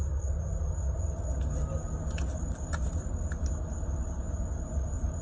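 Street background noise: a steady low rumble under a steady high-pitched insect drone, with a few faint clicks in the middle.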